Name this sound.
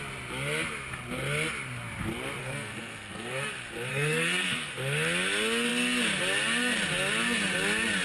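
snowmobile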